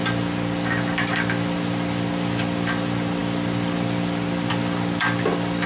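Scattered light metallic clicks and taps of a hand tool and bolts against the oil pump on a Ford 302 V8 engine block, the sharpest a little over four and a half seconds in, over a steady low hum.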